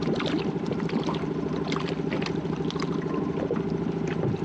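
A steady low hum from a running motor, with scattered small clicks and taps as a fishing rod and reel are handled and wound in.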